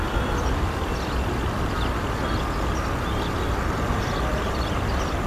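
Wind buffeting the microphone in a steady low rumble, with a few faint bird chirps scattered through.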